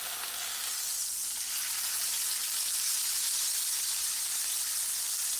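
Swordfish steak frying in bubbling fat in a cast iron skillet: a steady sizzling hiss that grows a little louder about two seconds in.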